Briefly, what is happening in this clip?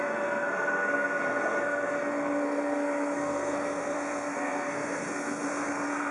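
Jet airliner engines at taxi idle: a steady rush with a constant hum and a high whine that fades in and out.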